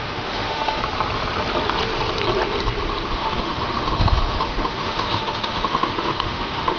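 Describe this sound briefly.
Water pouring steadily from the spout of a hand-crank pump and splashing into a wine-barrel basin.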